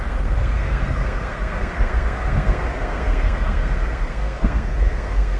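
Jeep Gladiator's 3.6-litre V6 running at low speed as the truck turns slowly, a steady low rumble with wind buffeting the microphone.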